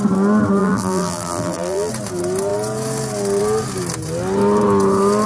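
Mountain snowmobile's two-stroke engine revving as the sled carves through deep powder, its pitch swooping up and down with the throttle and dipping twice before climbing again near the end.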